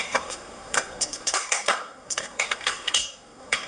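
Metal kitchen tongs tapping and scraping against a small cup and the rim of an Instant Pot's stainless steel inner pot as garlic is knocked out into it: a run of irregular sharp clicks and clinks, one with a short metallic ring about three seconds in.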